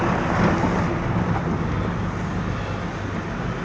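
Steady hum of a car's engine and road noise, heard from inside the cabin.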